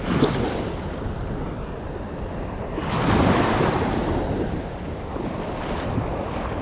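Small waves washing in on a sandy shore, with wind buffeting the microphone; one wash swells up louder about two and a half seconds in.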